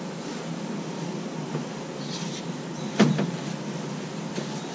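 A Kevlar canoe hull being handled and tipped onto its side: one sharp knock about three seconds in, over faint rustling.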